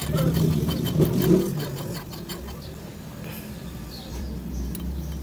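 Light metallic clicking and chain rattle as a small four-stroke motorcycle engine's flywheel is turned by hand, moving the piston in its freshly fitted cylinder with the timing chain loose on its sprocket. The engine is not running. A low steady rumble comes in about four seconds in.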